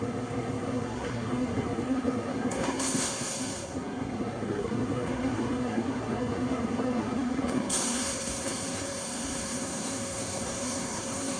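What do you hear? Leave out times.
Gas metal arc (MAG) welding arc at about 150 amps, hissing and crackling.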